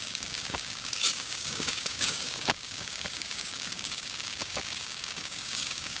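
Heavy rain pattering on the fabric of an ice-fishing tent: a steady hiss with scattered sharp clicks of drops and small knocks, the loudest about a second in, near three seconds and near seven seconds.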